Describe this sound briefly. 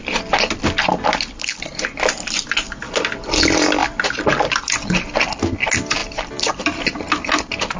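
Close-miked chewing of crunchy food: irregular wet crunches and mouth clicks all through.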